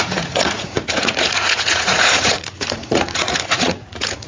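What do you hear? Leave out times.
Plastic wrapping on a box of 2022-23 Panini Prizm Fast Break basketball cards and its packs being torn open and crinkled, in irregular bursts.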